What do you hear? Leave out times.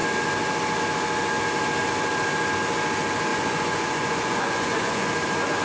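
Shrink-wrap tunnel running steadily: the rushing whir of its hot-air blower fans, with a few fixed whining tones held over the noise.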